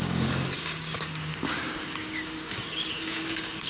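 Scattered taps of footsteps and a wooden walking stick on a stony track, with faint bird chirps. A low hum fades out in the first second.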